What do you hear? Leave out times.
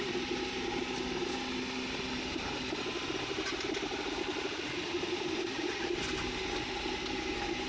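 Original Prusa i3 3D printer's stepper motors buzzing in quickly changing pitches as the print head lays down back-and-forth infill lines.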